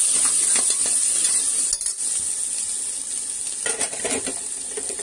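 Onions, green chillies, coriander and mint leaves sizzling in hot coconut oil in a metal pot, with a steel spoon stirring and scraping against the pot several times, the strongest scrapes about four seconds in.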